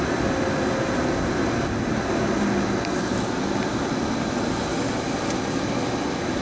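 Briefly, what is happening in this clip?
Steady rumble of a car driving along a road: tyre and engine noise heard from inside the cabin, with a few faint clicks.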